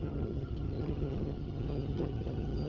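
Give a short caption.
Wind buffeting the camera microphone and tyre and road noise while riding a 2016 Zero FXS electric motorcycle at city speed, a steady dense rumble. The electric bike adds no engine sound.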